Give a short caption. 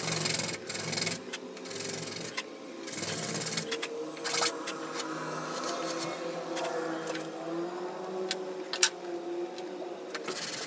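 Knife-handle pieces being shaped by hand with an abrasive, in irregular scraping strokes that stop and start. A faint steady hum runs underneath.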